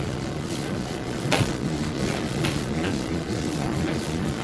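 Whiteboard duster rubbing across a whiteboard as writing is wiped off, with two sharp knocks against the board, about one and a half seconds in and near the end.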